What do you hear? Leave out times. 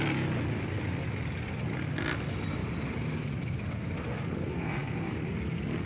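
A procession of large cruiser motorcycles riding past one after another, their engines running loudly, with revs rising and falling as individual bikes pass.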